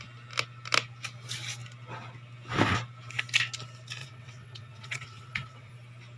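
Handling noise: light clicks and scratchy rustles, with one louder scrape about two and a half seconds in, over a steady low hum.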